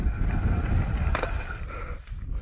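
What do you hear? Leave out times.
Mountain bike rolling fast on tarmac, tyre noise under a heavy rumble of wind on the microphone.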